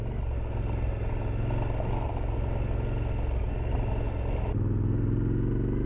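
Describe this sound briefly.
Motorcycle engine running under way on a rough dirt track.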